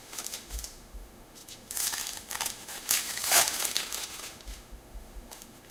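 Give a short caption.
Foil trading-card pack wrappers being torn open and crinkled by hand, in repeated bursts with short pauses between.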